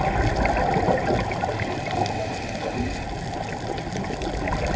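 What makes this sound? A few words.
scuba bubbles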